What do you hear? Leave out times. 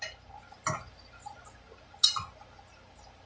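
Metal fork stirring and tossing chopped vegetables in a nonstick saucepan, with irregular scrapes and clinks against the pan.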